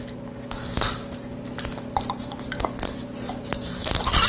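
Ilpum Jinro soju bottle being opened by hand: scattered clicks and crackles as the cap's seal is broken and the cap twisted off, with the loudest crackling near the end.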